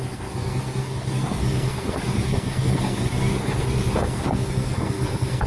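A river motorboat's engine running steadily under way, a low even hum, with wind rushing over the microphone and water hiss. There are a few short thumps near the middle and end.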